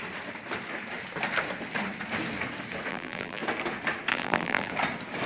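Goats' hooves knocking and shuffling on a wooden slatted pen floor in an irregular clatter.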